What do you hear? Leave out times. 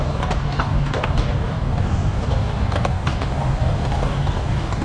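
Skateboard wheels rolling on concrete, a steady low rumble, with scattered sharp clacks of boards hitting the ground.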